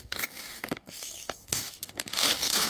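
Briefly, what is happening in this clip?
Foil juice pouch crinkling in the hand, in irregular rustles and sharp crackles.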